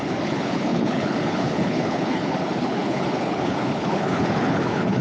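Heavy hurricane-driven surf breaking steadily, with wind buffeting the microphone. A brief voice cuts in near the end.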